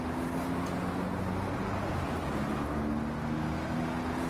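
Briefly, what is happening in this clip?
Street traffic: motor vehicle engines running with steady road noise.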